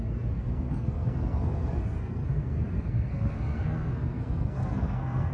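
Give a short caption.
Steady low rumble of an engine.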